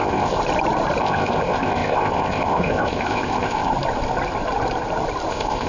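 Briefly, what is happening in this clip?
Underwater ambience picked up by a GoPro Hero3 inside its waterproof housing: a steady, muffled rushing noise with a fine crackle running through it.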